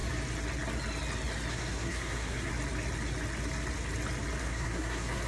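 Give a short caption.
Yellow curry sauce simmering in a frying pan on a gas burner: a steady bubbling hiss with a few faint pops.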